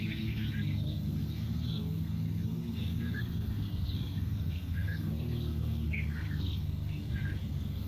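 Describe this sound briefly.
Birds chirping and calling in short scattered notes.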